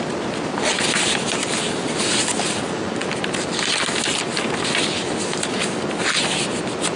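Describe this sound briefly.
Paper and cardstock pages of a handmade journal being turned and handled.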